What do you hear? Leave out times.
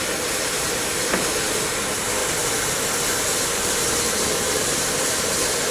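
A few knocks and clicks from handling the pump and hose in the bucket.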